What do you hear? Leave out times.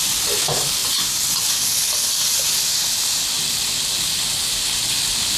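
Chopped garlic sizzling steadily as it fries in hot oil, with a spatula clicking and scraping against the pan every so often as it is stirred. The garlic is turning golden and fragrant.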